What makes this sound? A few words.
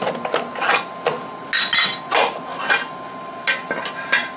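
aluminium extrusions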